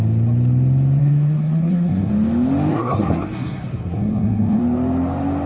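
Turbocharged BMW E36 M3's straight-six accelerating away hard, the revs rising steadily through one gear, breaking off at an upshift about three seconds in, then climbing again in the next gear.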